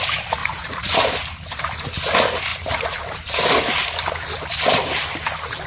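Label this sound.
water splashing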